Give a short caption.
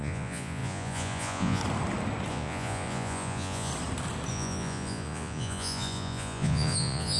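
Table tennis rally: the celluloid ball clicking off the paddles and table at irregular intervals over the murmur of a large hall.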